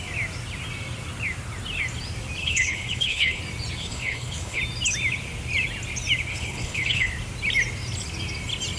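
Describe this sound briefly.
Many small birds chirping and calling continuously in a dense chorus of quick high chirps, over a steady low background rumble.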